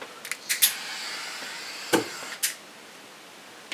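Butane torch flame, started with a few sharp clicks and hissing steadily for about a second, with a sharp pop about two seconds in as the heated lead glyoximate powder goes off, leaving a black scorch.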